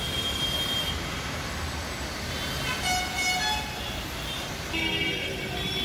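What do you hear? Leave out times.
Passenger coaches of an arriving express train rolling past on the rails, with a steady low rumble and high squealing tones from the wheels that come and go.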